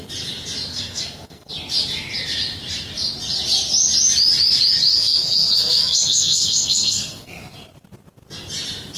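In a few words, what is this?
bird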